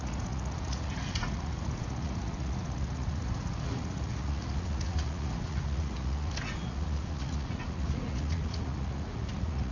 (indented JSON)
{
  "title": "Valdisotto SO, Italia - insects 2",
  "date": "2012-08-18 17:38:00",
  "latitude": "46.45",
  "longitude": "10.37",
  "altitude": "1376",
  "timezone": "Europe/Rome"
}